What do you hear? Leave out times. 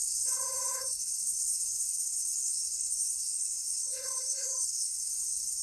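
Steady, high-pitched chorus of insects shrilling.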